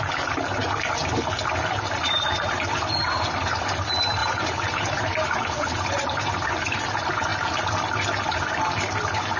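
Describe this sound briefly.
Chicken curry boiling hard in a pan over a high gas flame: a steady bubbling with many small pops.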